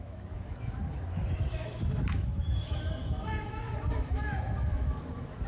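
A baseball bat hitting a pitched ball once, a sharp crack about two seconds in, over low wind rumble on the microphone and people talking nearby.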